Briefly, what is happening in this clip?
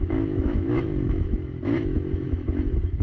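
Race ATV engine running hard.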